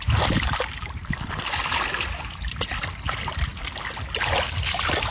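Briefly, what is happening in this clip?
Water sloshing and splashing in uneven bursts, with some trickling, as it is stirred by hand during hand fishing.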